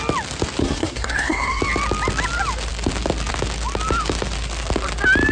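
Fireworks crackling and popping overhead in rapid bursts, with a loud burst about five seconds in. Several people let out high-pitched, drawn-out shrieks, screaming because fireworks ash keeps falling on their heads.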